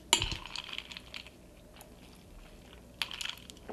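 A drinking glass with a straw being handled. A sharp clink comes about a third of a second in, followed by about a second of light clinking and rattling, and a second short clatter comes about three seconds in.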